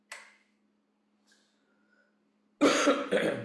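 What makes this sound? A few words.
cough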